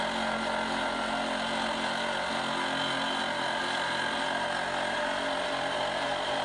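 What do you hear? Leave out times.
Power carcass splitter saw running as its blade cuts down the spine of a hanging hog carcass to split it in half.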